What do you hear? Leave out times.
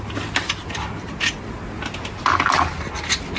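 Metallic clicks and clinks of hand tools and fasteners being worked on a car's strut mount.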